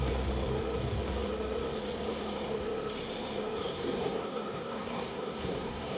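Belt grinder running with a steady whirring hiss as a wooden knife-handle block is pressed against the sanding belt.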